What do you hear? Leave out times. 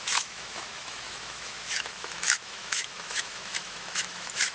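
Arum flower stalks being sliced into thin rings on a boti, a curved blade fixed upright on a wooden base.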